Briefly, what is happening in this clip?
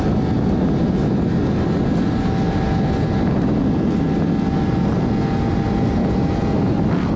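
Onboard riding sound of a Honda CBR250RR's parallel-twin engine on its stock exhaust, cruising at highway speed under heavy wind rush on the microphone.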